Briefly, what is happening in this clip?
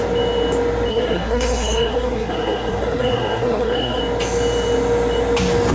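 Running noise inside an M7 electric multiple-unit railcar: a steady hum with a constant tone.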